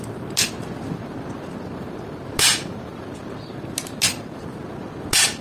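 Pars Fanal PFR-64 four-pole RCCB being switched on and tripped with its test button: a handful of sharp mechanical clicks, the two loudest snaps about two and a half and five and a half seconds in. Tripping on test is the sign that the residual-current device is healthy.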